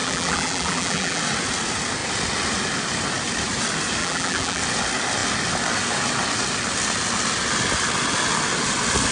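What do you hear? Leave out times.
Fire engine's pump and engine running steadily.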